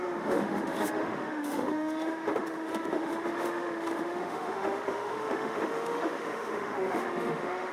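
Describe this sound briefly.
Car engine and road noise heard from inside the moving car's cabin with the windows slightly open. The engine note keeps rising and falling as the car drives down the winding road.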